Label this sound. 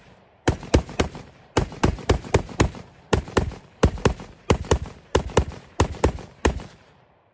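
pistol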